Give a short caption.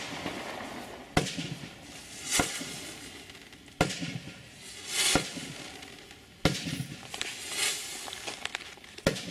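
TNT Sky Hunter firework firing a long series of shots.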